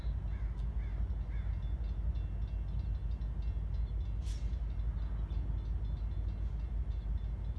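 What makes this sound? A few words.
crow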